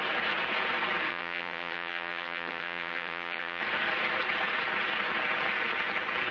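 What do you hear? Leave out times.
Large theatre audience applauding and laughing, a steady, dense wash of clapping that carries through the whole stretch, heard through old kinescope-recorded sound.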